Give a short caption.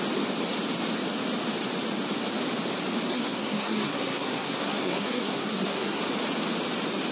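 Mountain stream in flood rushing down a rocky gully: a steady, loud noise of white water that does not let up.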